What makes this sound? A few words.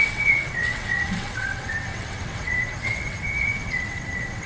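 whistling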